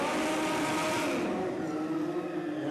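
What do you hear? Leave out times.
Sport motorcycle engines revving hard during a stunt ride, the pitch rising and falling again and again over a steadier engine note, with tyre squeal at times.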